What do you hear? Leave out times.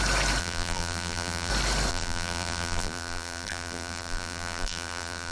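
Chicken in masala gravy simmering in a nonstick wok, a steady soft sizzle, with a few light clicks of a metal spoon against the pan.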